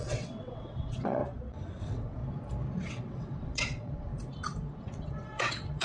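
Metal spoon and fork clinking and scraping against a dinner plate, a few separate clicks. One louder knock comes about half a second in.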